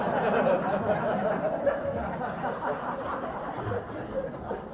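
An audience laughing together, the laughter slowly dying down toward the end.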